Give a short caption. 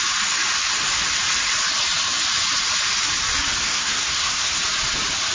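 Cauliflower florets and potato sticks sizzling steadily in spiced oil in a non-stick wok on medium heat.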